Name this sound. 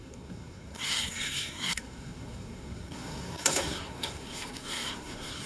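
kitchen utensil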